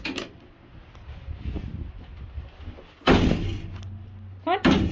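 Metal horse-trailer door latch clicking open, then a loud clattering burst about three seconds in as the trailer door or divider swings, with a low rumble after it.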